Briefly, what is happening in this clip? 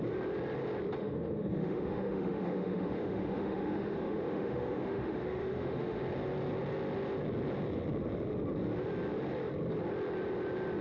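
Crate V8 engine of a dirt-track modified race car at racing speed, heard from inside the cockpit.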